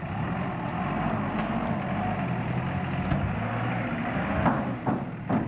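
Mitsubishi Pajero SUV's engine running steadily as it drives slowly through dry grass, with three sharp knocks near the end.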